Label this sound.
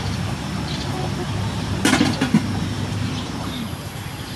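ambience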